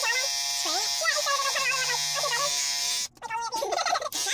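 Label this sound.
electric shaver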